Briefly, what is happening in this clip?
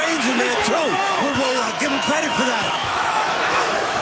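A man's voice talking over arena crowd noise, with scattered short, sharp impacts throughout.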